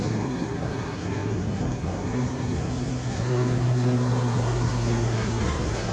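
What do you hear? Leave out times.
The Rotax 582 two-stroke engine and propeller of a Loehle 5151 Mustang ultralight replica in flight, a steady drone that shifts slightly up and down in pitch as the aircraft flies past.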